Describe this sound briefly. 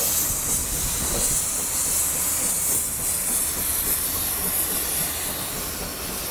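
The 150 Case steam traction engine working under load on the plow.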